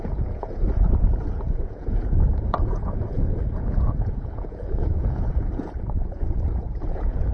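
Strong wind buffeting the microphone: a continuous rough, low rumble, with a few faint clicks from the angler's spinning reel being cranked.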